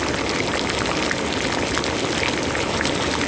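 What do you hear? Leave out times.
Pot of chicken adobo with potatoes simmering in its soy-vinegar sauce: a steady bubbling with many small pops.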